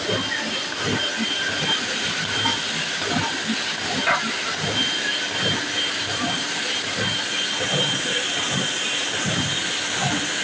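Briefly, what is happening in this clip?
Heidelberg offset printing press running, a steady mechanical hiss with a regular rhythmic clatter of its moving parts.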